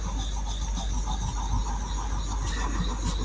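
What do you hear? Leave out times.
Steel blade rubbed back and forth by hand on a water-wetted homemade sharpening stone cut from ceramic facing tile: a quiet, steady scraping of metal on abrasive as the stone removes metal from the blade.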